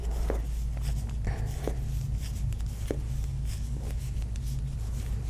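Bamboo knitting needles clicking faintly and yarn rubbing as stitches are purled, a few light taps about a second apart over a low steady hum.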